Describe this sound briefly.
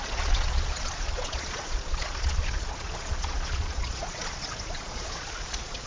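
Water trickling and gurgling steadily, with small splashes throughout, over a low rumble that swells and fades.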